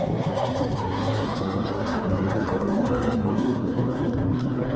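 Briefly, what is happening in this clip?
Fighter jet flying low overhead and away, its jet engine noise loud and steady, with a slowly sweeping, phasing whoosh as it passes.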